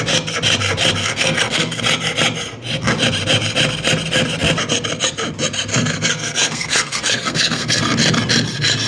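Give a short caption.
Jeweler's saw piercing thin sheet metal.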